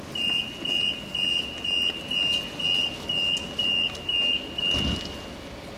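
Tram's door-closing warning: a run of about eleven short, high-pitched beeps, roughly two a second, the last one held longer. A thump comes about four and a half seconds in, near the end of the beeping.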